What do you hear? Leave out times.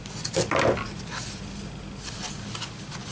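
Paper and card stock handled by hand and shifted on a craft mat.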